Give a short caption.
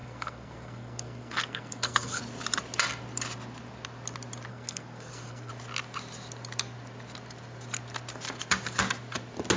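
Logitech G500s gaming mouse being handled and pressed: irregular small plastic clicks and taps from its shell and buttons, with a few louder clacks, over a steady low hum.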